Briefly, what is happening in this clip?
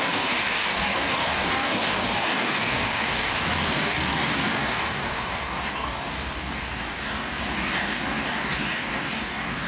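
A WAP-5 electric locomotive sounds one long, steady horn as it approaches at speed.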